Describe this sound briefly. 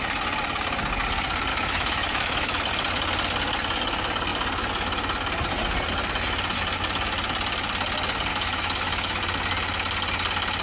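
Heavy diesel engine running steadily.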